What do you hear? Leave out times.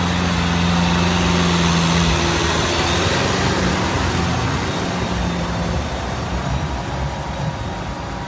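Kubota farm tractor's diesel engine running steadily under load as the tractor pushes mud with its front blade through a flooded paddy.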